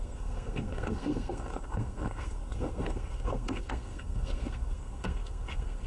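A pleated paper air filter and its plastic airbox housing being handled and fitted together by hand: scattered light clicks and knocks of plastic, a few of them sharper.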